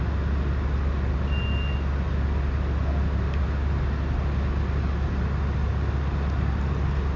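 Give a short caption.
Multimeter continuity beeps, all at one high pitch, as test leads touch the drone's wiring.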